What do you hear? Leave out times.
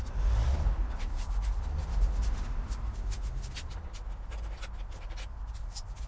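Scattered light clicks and rubbing from hand tools on the fasteners of a Benelli TNT 125's plastic bodywork being taken off, over a low rumble.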